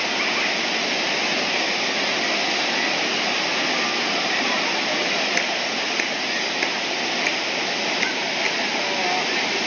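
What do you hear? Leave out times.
Steady rush of river rapids pouring over rocks close by: a constant, even wall of water noise with a few faint brief clicks over it.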